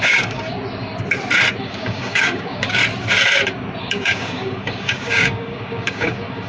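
Fingers rubbing and scraping raw prawns through a dry coating of spice powder, cornflour and maida on a stainless steel plate, in short, irregular strokes.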